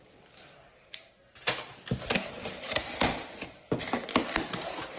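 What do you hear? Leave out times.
Cardboard shipping box being opened by hand.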